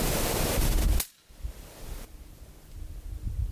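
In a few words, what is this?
wind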